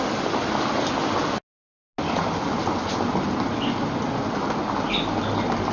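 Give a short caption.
City pigeon cooing.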